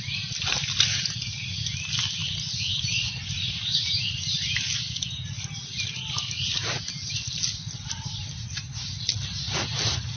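Wet mud squelching and slapping as hands scoop it up and pack it around a buried clay pot, with a few short wet slaps, over a steady low hum.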